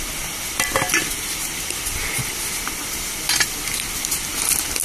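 A few light clicks and knocks over a faint background hiss, the sharpest about a second in.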